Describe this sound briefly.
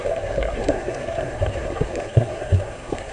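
Underwater sound picked up by a submerged camera: a steady, muffled rush of water with many scattered faint clicks and crackles.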